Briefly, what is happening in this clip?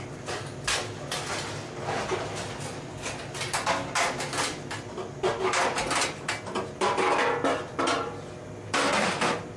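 Irregular metallic clanks and knocks from railway staff working the coupling gear and front gangway of a JR 183 series electric train during coupling.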